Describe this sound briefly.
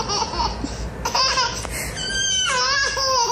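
A baby laughing hard in quick, bouncing peals.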